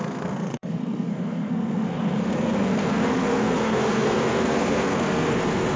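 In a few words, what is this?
go-kart engine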